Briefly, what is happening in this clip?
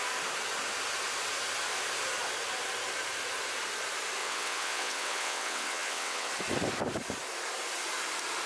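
Handheld hair dryer blowing steadily on a customer's hair, its rushing air swelling a little as it moves closer.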